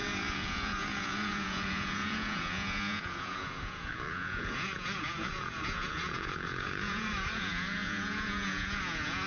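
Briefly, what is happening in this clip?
Motocross dirt bike engines revving together at the starting gate.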